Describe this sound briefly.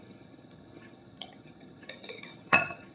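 A metal spoon clinking and scraping against a glass jar and bowl as curry paste is scooped out and knocked off. There are about six light clinks.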